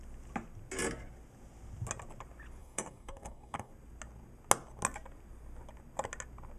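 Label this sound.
wire cutters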